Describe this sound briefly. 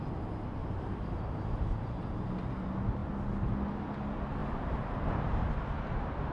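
City street traffic: a steady wash of passing vehicles and low rumble.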